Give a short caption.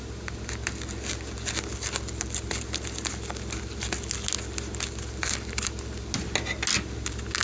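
Plastic piping bag crinkling and crackling as it is squeezed and crumpled around glossy slime.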